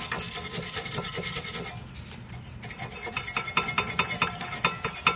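Wire brush scrubbing rust and grime off the upper and lower pad abutments of a rear brake caliper bracket in quick back-and-forth strokes. After a short pause about two seconds in, the brushing picks up again, and each stroke carries a brief metallic ring.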